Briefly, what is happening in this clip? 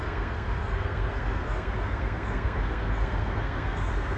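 Steady low rumble of engines and traffic.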